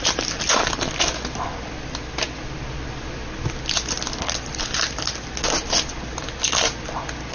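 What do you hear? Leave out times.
Foil wrappers of Panini Certified Football card packs being torn open and crinkled by hand, in irregular bursts of crackling with quieter gaps between.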